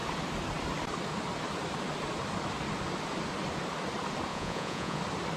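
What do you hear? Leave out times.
Steady rush of running water.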